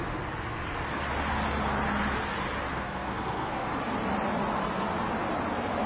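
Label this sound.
ambient noise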